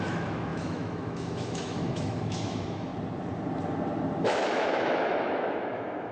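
Airsoft rifle shots cracking at irregular intervals and echoing through a large warehouse, with a louder bang about four and a half seconds in whose echo dies away over a couple of seconds.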